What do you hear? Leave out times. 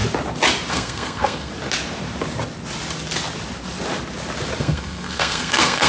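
Clear plastic packaging crinkling and rustling as hands dig through it inside a cardboard box.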